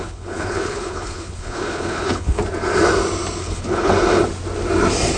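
A man breathing audibly through his nose while crouched over cables, a soft breath about every second, with a small click about halfway through.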